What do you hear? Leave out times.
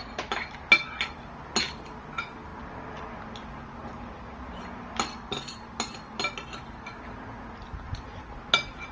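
Metal spoon clinking and scraping against a ceramic bowl while scooping up the last of the rice. It makes irregular sharp clinks with a brief ring, coming in clusters.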